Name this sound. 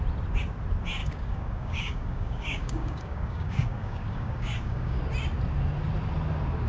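animal call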